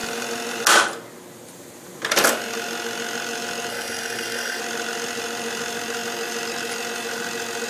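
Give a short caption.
Sharp GF-454 boombox's cassette deck: the piano-key controls clunk down several times and the tape transport motor runs with a steady mechanical hum.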